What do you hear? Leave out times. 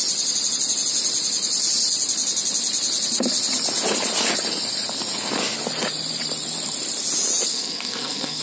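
Steady, high-pitched trilling of insects, cricket-like, throughout.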